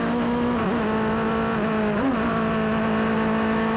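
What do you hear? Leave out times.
Race car engine heard from the car itself, running at high revs under load.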